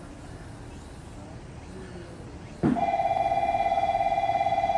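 Station train-approach warning bell ringing: a steady, high electric trill that starts suddenly about three seconds in and keeps ringing, signalling that a train is about to arrive. Before it, only a faint steady outdoor background.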